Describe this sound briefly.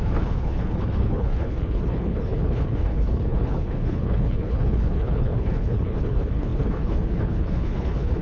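Steady low rumble of road and engine noise inside a lorry cab cruising on the motorway.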